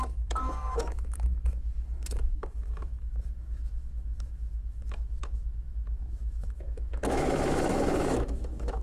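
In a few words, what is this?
sewing machine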